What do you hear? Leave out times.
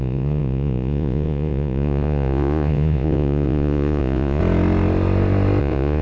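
Sport motorcycle's engine accelerating under the rider.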